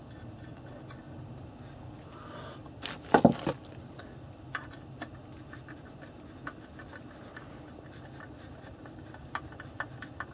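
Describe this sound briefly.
Small metallic clicks, taps and scrapes of wood screws and washers being handled and driven through a metal butt pad plate into a wooden rifle stock.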